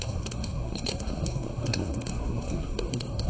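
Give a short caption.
Wood fire crackling: irregular sharp pops and snaps over a steady low rumble of burning flames.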